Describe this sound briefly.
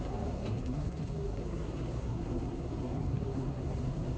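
Single-engine piston airplane engine and propeller idling steadily just after start, heard from inside the cockpit.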